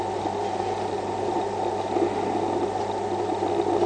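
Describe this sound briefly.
A long-haired dachshund chewing and gnawing on a small toy, with scattered soft clicks, over a steady low hum.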